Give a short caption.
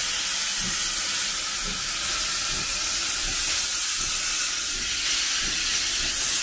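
GWR 5600 class 0-6-2T tank locomotive standing with steam hissing from its front end.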